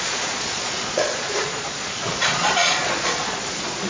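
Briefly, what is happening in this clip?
Commercial kitchen at work: a steady hiss of cooking at the stoves.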